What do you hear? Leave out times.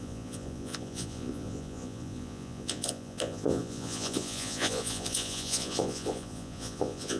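Small scattered clicks, taps and rustles of hand work on a plastic automotive connector: a flathead screwdriver prying at the terminal locking tabs and gloved fingers rubbing and gripping. A faint steady hum runs underneath.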